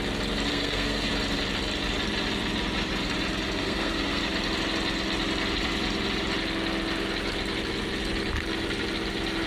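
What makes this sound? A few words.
car engine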